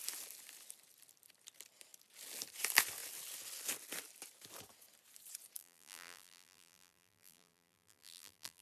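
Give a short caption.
Plastic packaging being torn and unwrapped by hand: the poly mailer and bubble wrap crinkle and crackle in a dense run of rustles.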